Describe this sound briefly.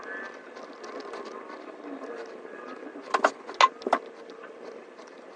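Mostly quiet, with a few sharp taps of a paintbrush dabbing paint onto a canvas.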